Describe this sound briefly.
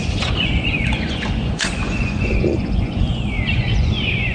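Birds chirping in a steady chorus of many quick, falling notes, over a low rumble.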